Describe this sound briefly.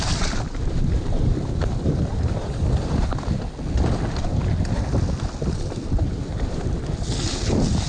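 Wind buffeting an action camera's microphone on a mountain bike riding fast down a muddy forest trail, with the tyres on the wet dirt and the bike clattering over bumps.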